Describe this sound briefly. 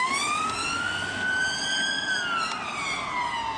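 UK emergency vehicle sirens from police vehicles and a fire engine.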